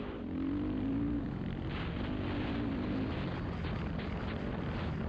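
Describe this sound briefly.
KTM 450 dirt bike's single-cylinder four-stroke engine being ridden hard.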